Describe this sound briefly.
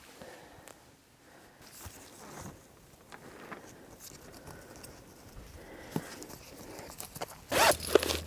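Nylon tarp fabric rustling and crinkling in irregular bursts as it is unfolded and pitched, with footsteps and scattered small knocks.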